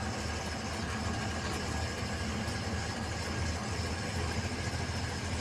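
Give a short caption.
Truck engine running steadily while the truck is driven, with a strong low rumble and an even rushing noise over it.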